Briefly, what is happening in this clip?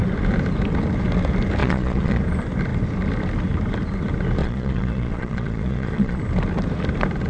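Bicycle riding heard from a bike-mounted camera: tyres rolling over gravel and asphalt.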